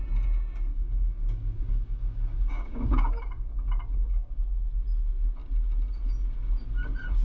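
Diesel locomotive 801's engine running with a steady low rumble, with two louder knocks about three and seven seconds in.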